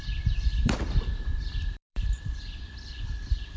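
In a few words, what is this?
catcher's mitt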